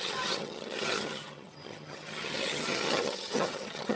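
Radio-controlled monster truck driving on loose dirt: a motor whine and tyres scrabbling over the ground, with two sharp knocks about three and a half and four seconds in.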